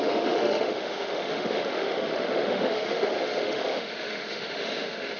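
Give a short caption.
Gas torch flame hissing steadily as it heats gold in a hollowed-out potato.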